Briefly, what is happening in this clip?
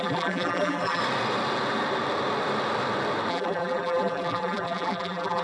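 Steady, loud rushing noise with no distinct events, heard through a soundtrack degraded by repeated re-recording from tape to tape.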